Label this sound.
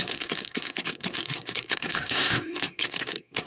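typewriter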